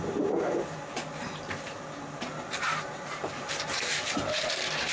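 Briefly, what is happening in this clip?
Scattered clicks and knocks of pots and a gas stove being handled.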